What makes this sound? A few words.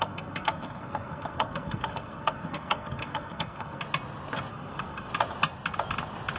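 hand tool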